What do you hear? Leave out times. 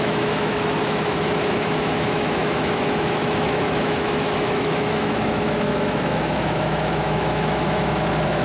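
Generac 60 kW diesel generator set running steadily with no load, its Mitsubishi 4D34-T turbocharged four-cylinder diesel engine held at 1800 rpm.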